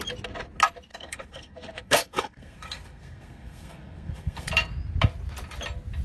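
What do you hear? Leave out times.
Scattered metal clicks, taps and clanks of hand tools working on an air conditioner's condenser fan motor, trying to free a part that is stuck fast.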